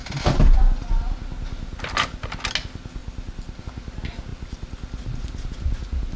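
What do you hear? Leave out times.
Art supplies being handled on a desktop: scattered clicks and taps with a few dull knocks.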